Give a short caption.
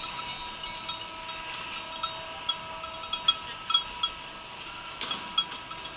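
Cowbells clinking and ringing irregularly, with many short dings at a few fixed pitches.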